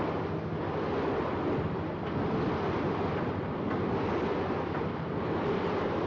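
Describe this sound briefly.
A river cruise boat under way: the engine's steady hum under a loud rush of wind and water over the camcorder microphone.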